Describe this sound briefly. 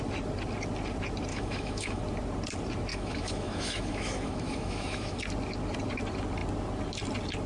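Close-up chewing of a poke bowl of rice, cucumber and avocado: soft crunches and wet mouth clicks.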